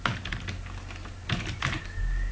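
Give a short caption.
Computer keyboard being typed on: a handful of separate keystrokes, spaced irregularly.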